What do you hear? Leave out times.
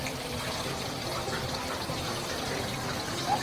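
Water from a half-full kitchen sink draining steadily down through newly glued plastic drain pipe, heard from beneath the sink.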